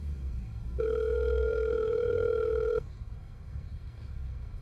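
Telephone ringback tone heard by the caller: one steady two-second ring beginning about a second in, as the line rings at the other end without being answered.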